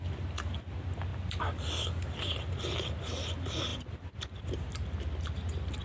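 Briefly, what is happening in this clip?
A person chewing and biting a vegetable meal close to the microphone, with wet, crunchy mouth sounds coming in irregular bursts.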